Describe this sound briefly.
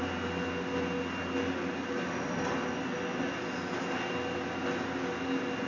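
Doppelmayr 6/8-CGD/B detachable chair-and-gondola lift station machinery running as carriers roll through the terminal: a steady drone with a couple of held tones.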